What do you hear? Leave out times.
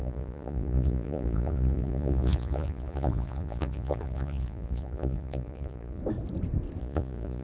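Wind rumbling on the microphone, with irregular small knocks and water splashes against a sit-on-top kayak.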